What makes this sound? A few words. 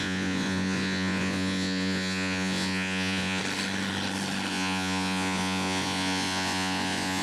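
tractor engine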